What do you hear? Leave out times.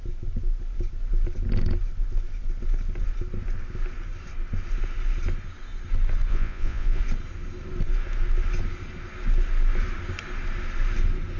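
Mountain bike ridden fast down a dirt forest trail, heard from a helmet-mounted camera: rushing wind on the microphone and tyre noise on dirt, with frequent sharp knocks and rattles from the bike over bumps. The rush eases briefly a couple of times.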